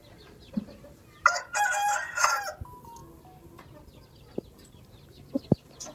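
An Aseel rooster crows once, starting about a second in and lasting over a second. A short hen cluck follows near the end.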